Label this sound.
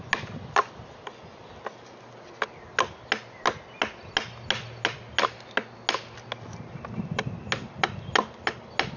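hatchet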